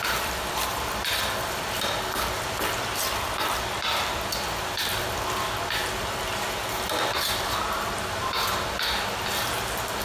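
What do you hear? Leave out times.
Chicken and tomato sauce sizzling in a stainless steel wok while a wooden spatula stirs and turns it. Irregular sharp knocks and scrapes of the spatula against the wok sound over the steady frying.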